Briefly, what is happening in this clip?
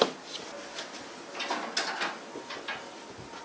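Scattered sharp clicks, light knocks and rustles of objects being handled.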